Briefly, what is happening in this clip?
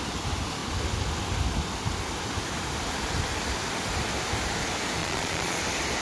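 Spring water rushing steadily over shallow stone steps and a low rocky cascade, with irregular gusts of low rumble.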